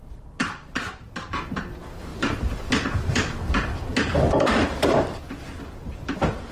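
Kitchen cupboard doors and drawers opened and shut, with a run of knocks and clatter as things are rummaged through; the loudest clatter comes about four and a half seconds in.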